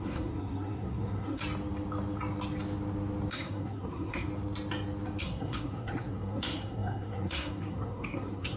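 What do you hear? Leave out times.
Chopsticks and a metal spoon clicking and scraping against bowls, with the chewing sounds of a person eating. There are many scattered clicks.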